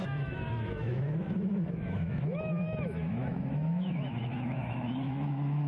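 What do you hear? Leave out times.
Turbocharged four-cylinder World Rally cars driven hard on gravel, the engine note rising and dropping over and over through gear changes and corners, with tyres sliding on loose gravel.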